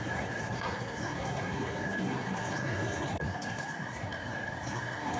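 Coated chicken strips frying in shallow oil in a pan on medium heat: a soft, steady sizzle with a few faint crackles.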